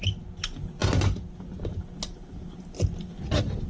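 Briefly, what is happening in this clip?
Small metal clicks and taps of a wristwatch being taken apart on a metal tray.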